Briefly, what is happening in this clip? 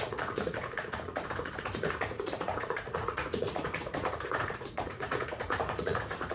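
Continuous fast typing on an ABKO HACKER K980 keyboard with 45 g electro-capacitive (contactless) switches: a dense run of key strokes.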